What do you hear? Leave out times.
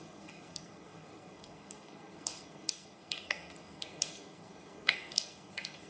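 Mustard and cumin seeds crackling in hot mustard oil in an aluminium pressure cooker.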